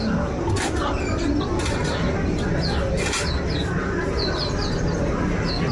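A German shepherd puppy eating from an enamel bowl, with a few sharp clicks and knocks as it licks and noses the bowl; the loudest comes about three seconds in. Small birds chirp in short repeated notes from about halfway through.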